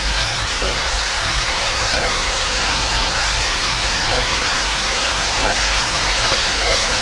14:24 Berlin, Wuhletal - wetland / forest ambience
Deutschland, 12 June 2021, ~14:00